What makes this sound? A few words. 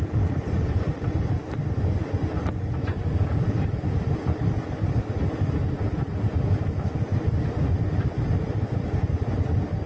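airliner cabin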